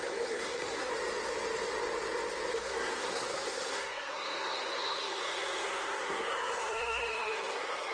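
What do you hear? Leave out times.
Evolution S355MCS 14-inch metal-cutting chop saw with a carbide-tipped mild-steel blade cutting through a steel railroad rail.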